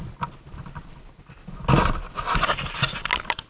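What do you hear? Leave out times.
Handling noise from a handheld camera being moved about.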